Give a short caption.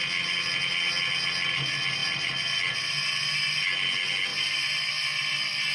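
Chinese 6040 CNC router's spindle driving a 6 mm four-flute carbide end mill through steel, a steady high-pitched chatter: terrible vibrations in the cut even at a lowered feed.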